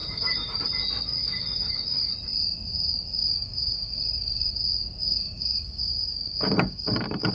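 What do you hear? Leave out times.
A steady, high chorus of night insects chirping, like crickets.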